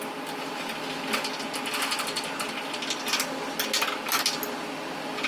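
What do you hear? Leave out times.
Scattered clicks and light knocks of a steel roller bar and its plastic end collars being handled and fitted to a DTF printer's film-roll holder.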